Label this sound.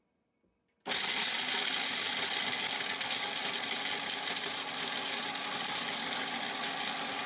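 food processor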